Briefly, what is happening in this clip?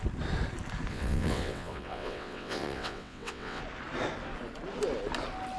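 Mountain bike rolling along a dirt singletrack: knobby-tyre noise and wind rumble on the handlebar-mounted camera, with scattered clicks and rattles from the bike over bumps.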